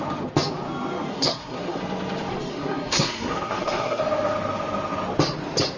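Automated engine assembly-line machinery running: a steady mechanical hum with held whining tones, broken by about five short, sharp clicks with a hiss.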